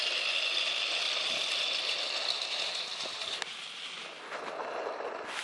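Motorised plastic toy train whirring and rattling along plastic track as it passes close by, a high whine that fades after about three and a half seconds. A lower rattling noise rises near the end and stops abruptly.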